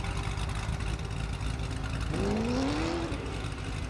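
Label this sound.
car exhaust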